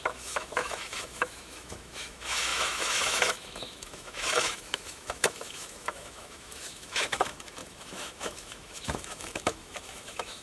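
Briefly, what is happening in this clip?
Scattered knocks, clicks and rustles of bamboo poles being handled and lashed together with a cord.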